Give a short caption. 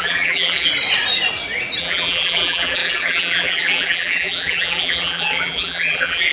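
Many caged songbirds singing at once, a dense chorus of overlapping whistles, chirps and trills, white-rumped shamas among them.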